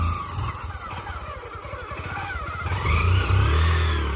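Small street motorcycle engine revving under throttle while its rear wheel spins in loose sand, getting louder toward its peak about three seconds in.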